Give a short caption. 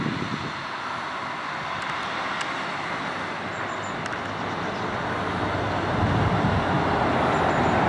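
Trucks and vans driving by with engine and tyre noise that slowly gets louder.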